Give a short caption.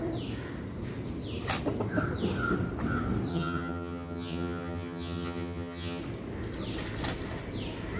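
Chickens foraging: a rooster and hens give short, soft repeated calls.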